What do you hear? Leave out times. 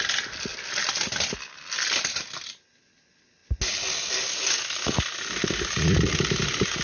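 Battery-powered plastic toy train engines pushing against each other on the track, their small motors and gears whirring and rattling steadily.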